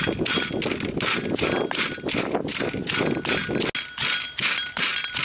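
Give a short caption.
Pestle pounding chilies in a stone mortar.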